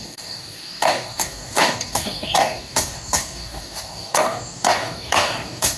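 A blade chopping green plant matter for fermented feed: a rapid series of sharp chops, about two to three a second, starting about a second in, with a short pause midway.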